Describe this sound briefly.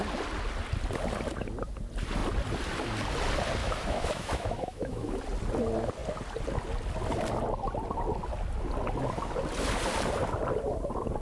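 Shallow beach water sloshing and rushing over a camera's microphone as it is dipped under the surface, coming in uneven surges.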